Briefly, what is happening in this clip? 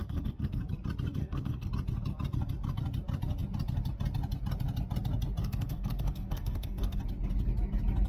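Rat-rod pickup truck's engine rumbling as it drives slowly past.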